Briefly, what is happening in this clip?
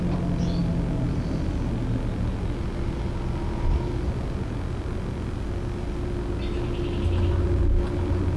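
Car heard from inside the cabin, its engine running at low speed while it makes a three-point turn.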